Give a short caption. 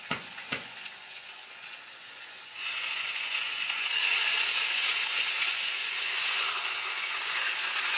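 A pork sausage patty sizzling in oil in a wok.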